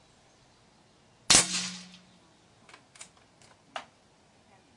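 A single shot from a full-power .30-calibre Daystate PCP air rifle: one sharp, loud crack with a short ringing tail. A few light mechanical clicks follow about a second later.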